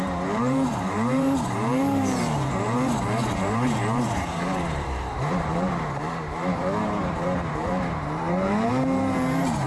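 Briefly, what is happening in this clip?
Snowmobile engine revving up and down over and over.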